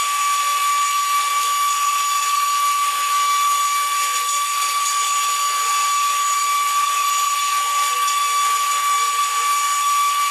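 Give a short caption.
High-speed CNC engraving spindle running as a fine bit cuts brass: a steady high whine over a hiss.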